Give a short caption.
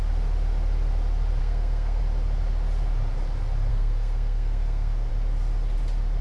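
Ride noise on the upper deck of an Alexander Dennis Enviro500 double-decker bus under way: a deep engine and drivetrain drone that rises and falls in pitch, with scattered clicks and rattles.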